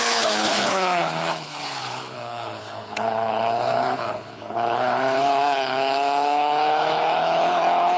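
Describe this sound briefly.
A small hatchback race car's engine revved hard through a cone slalom, its pitch climbing and falling again and again as the driver accelerates and lifts between the gates.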